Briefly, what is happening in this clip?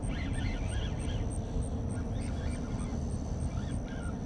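A spinning fishing reel being cranked in several short bursts over a steady low rumble.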